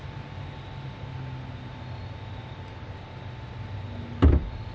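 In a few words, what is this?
engine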